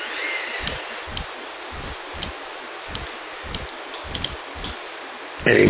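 Computer mouse clicking: a series of short, separate clicks, about one or two a second, as table cells are selected and the right-click menu is opened, over a steady background hiss.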